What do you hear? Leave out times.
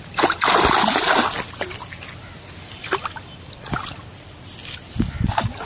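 Hooked fish thrashing and splashing at the water surface close to the bank while being played on a rod, in separate bursts.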